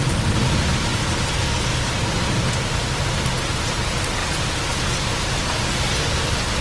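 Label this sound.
thunderstorm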